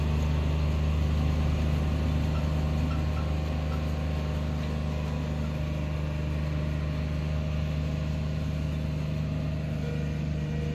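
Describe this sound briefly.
Diesel farm tractor engine running steadily while towing a rotary road-sweeping brush. It slowly fades as the tractor moves away.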